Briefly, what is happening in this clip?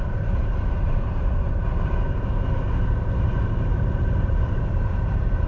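Semi-truck cruising at highway speed: a steady, unchanging drone from the engine and a low road rumble.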